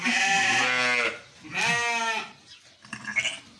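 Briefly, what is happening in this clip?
Sheep bleating.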